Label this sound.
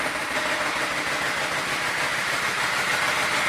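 motorcycle engine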